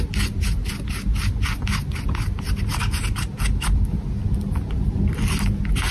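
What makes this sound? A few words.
makeup stick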